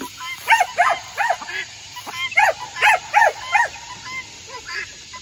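Short, pitched animal calls repeated about three times a second, in two runs of four and five calls, then fainter scattered calls.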